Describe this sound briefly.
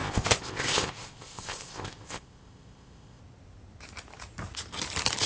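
Plastic photo sleeves and a kraft paper envelope crinkling as they are handled, in two bouts with a pause between.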